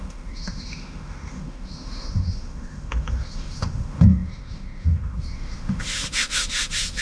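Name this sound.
birds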